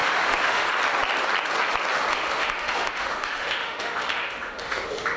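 Audience applauding a speaker's welcome to the stage, the clapping thinning out and fading near the end.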